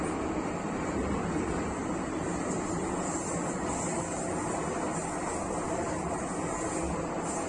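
MTR Tsuen Wan Line M-Train electric multiple unit running at speed, heard from inside the carriage: a loud, steady rumble of wheels on rail and running gear, with a constant faint high hiss. It eases off slightly near the end.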